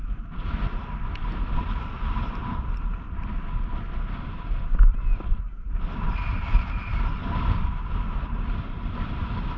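Snowboard sliding and carving over groomed snow, a steady rough scraping hiss, with wind buffeting the microphone. The scrape drops out briefly about six seconds in, then picks up again.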